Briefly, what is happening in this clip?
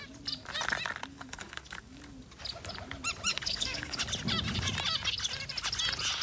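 A flock of zebra finches calling while they feed.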